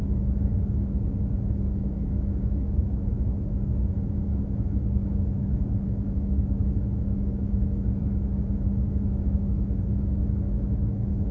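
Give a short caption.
Steady low drone of a container ship's engines and machinery under way, with a constant hum at one fixed pitch over a deep rumble.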